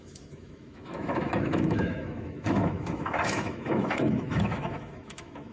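Hands working plastic plug-in terminal-block connectors and their wiring loose from a laser cutter's controller board: rustling and scraping with a few sharp clicks, starting about a second in.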